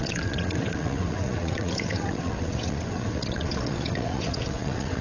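Scattered small drip-like pops and clicks over a steady low hum, in two clusters: one in the first two seconds or so, another around the fourth second.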